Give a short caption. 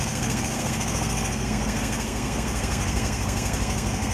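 A boat's inboard engine running steadily with a low, even hum, under wind and the rush of water along the hull.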